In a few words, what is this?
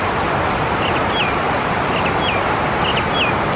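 outdoor ambience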